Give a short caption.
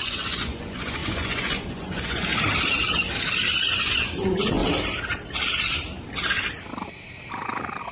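Raccoon calls.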